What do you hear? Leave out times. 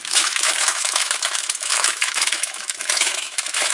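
Plastic LEGO parts bag crinkling as it is handled and opened.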